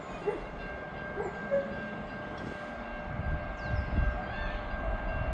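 Distant whistle of the Victorian Railways R class steam locomotive R761: one long, steady, faint note held for about four seconds. Wind gusts on the microphone near the end, with a few bird chirps.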